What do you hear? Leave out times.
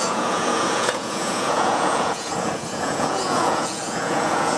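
Hagfish frying on a hot griddle.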